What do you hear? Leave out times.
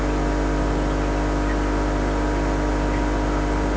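Steady electrical hum with several fixed tones over a light hiss, from aquarium equipment running, with a few faint ticks.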